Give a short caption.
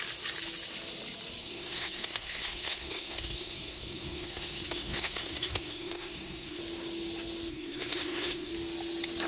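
Aluminium foil crinkling and crumpling as it is wrapped and pressed by hand around a squash plant's stem.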